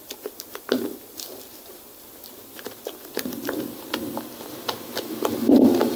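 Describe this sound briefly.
Silicone spatula stirring cocoa into thick cake batter in a glass bowl.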